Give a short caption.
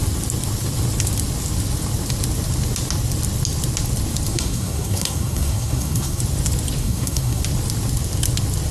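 Wood fire burning in a fireplace: a steady low rumble with frequent irregular crackles, pops and spits.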